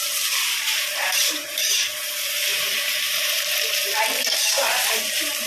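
Food sizzling as it fries in a kadai while it is stirred with a steel spatula, with a few louder scrapes of the spatula against the pan around one and a half seconds, two seconds and four and a half seconds in.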